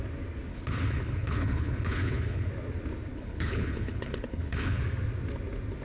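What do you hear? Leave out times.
A basketball bounced on a hardwood gym floor, about six thudding bounces at uneven spacing. They fit a free-throw shooter dribbling before the shot.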